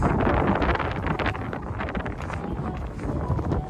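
Wind buffeting the microphone: a loud, rough rushing that surges in gusts, heaviest in the first second and easing a little after.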